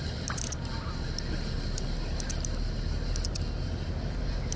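Steady low rumble of wind on the action camera's microphone, with scattered light ticks from the spinning reel as a squid is reeled in on an ultralight rod.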